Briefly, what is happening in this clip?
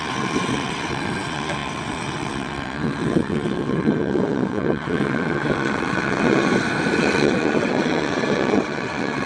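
Diesel engines of a Kubota tractor hauling a loaded trailer and a Kubota DC-70 combine harvester running steadily together.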